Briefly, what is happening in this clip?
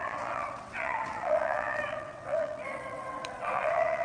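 A pack of beagles baying on a rabbit's trail, several voices overlapping in drawn-out calls: the hounds are running a rabbit.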